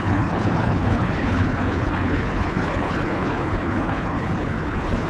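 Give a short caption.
Steam-hauled train running past.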